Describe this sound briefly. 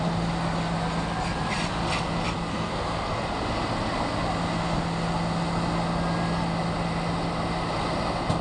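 Heavy engine idling steadily under roadside noise.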